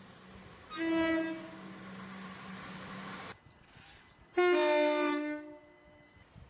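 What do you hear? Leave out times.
Three train horn blasts from different British multiple units, joined by edits.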